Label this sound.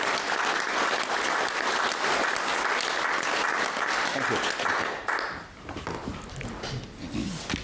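applause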